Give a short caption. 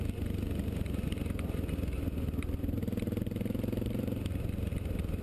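Dirt bike engine running under way on a dirt trail, its revs rising and falling a few times as the throttle is worked.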